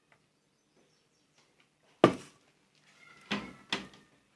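Metal kitchenware clanking against a large cooking pot while boiled rice is added to a layered biryani: one sharp clank about two seconds in, then two lighter knocks a little over a second later with a brief metallic ring.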